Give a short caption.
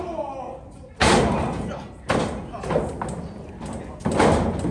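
Three sharp impacts of a pro wrestling bout in the ring: hard strikes between two wrestlers. The first and last are the loudest, with crowd voices between them.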